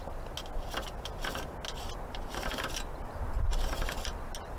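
Light rustling and scratching of cloth being handled and marked with a pencil, with scattered small clicks.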